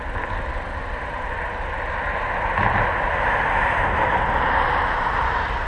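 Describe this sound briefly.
Radio-controlled Hype Fox motor glider passing overhead.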